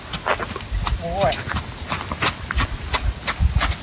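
A horse's hooves clip-clopping on gravel at a walk, a regular series of steps. A brief wavering tone sounds about one and a half seconds in.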